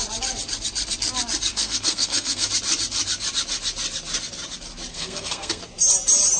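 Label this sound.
hacksaw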